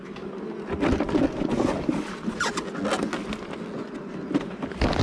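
Metal hive tool scraping and tapping on the wooden frame top bars of an open beehive: a run of short scrapes and clicks, getting louder near the end.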